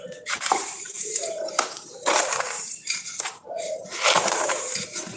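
Plastic packet of bird-feed pellets crinkling and rustling as it is handled, in irregular bursts, with a sharp click about one and a half seconds in.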